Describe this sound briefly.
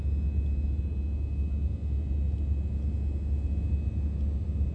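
Steady cabin noise of an Airbus A320 in its climb after takeoff: the jet engines and rushing air as a deep, even rumble, with a faint steady high tone above it.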